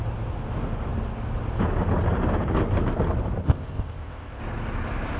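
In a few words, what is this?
garbage truck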